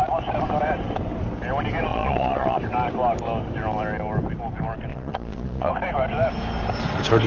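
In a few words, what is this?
helicopter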